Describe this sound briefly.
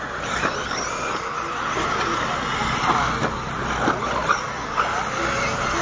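1/8-scale electric RC buggies running on a dirt track: a steady whine of the electric motors and tyres on dirt, with a few short clicks and knocks of the cars over the jumps.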